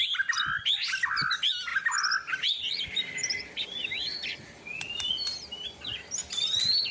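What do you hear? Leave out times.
Several songbirds in an aviary chirping and calling over one another in quick rising and falling whistled notes.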